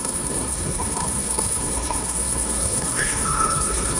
Soundscapes > Nature
mosquitos arise la vilaine meadow
Large summer meadow, late afternoon, mosquitos arrival. Faraway kids voices, orthopteras, few birds, sheep's bell....and other discreet presences (buzzard, frog). Long ambience, you can ear foregreound mosquitos arrival (well, I think they are mosquitos). Only some of them at the begining and then plenty! And then they stop. Funny to note that they sound less and less high pitch as time is passing by. The recording is long enough to experience the whole moment.